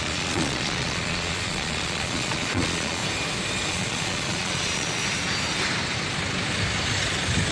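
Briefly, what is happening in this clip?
Road traffic beside a busy street, with a low engine rumble swelling and fading as a heavy vehicle passes.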